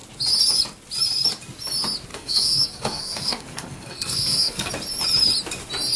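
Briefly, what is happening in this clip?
Young pigeons, about three weeks old, flapping their wings as they scramble over a feed bowl.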